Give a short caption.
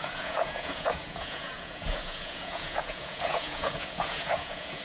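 Wooden spoon stirring food in a metal cooking pot, knocking irregularly against the pot's side and bottom, over a steady sizzle from the hot pot.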